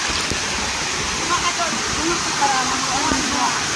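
Steady rushing of a small waterfall pouring into a rock pool, with faint voices in the background.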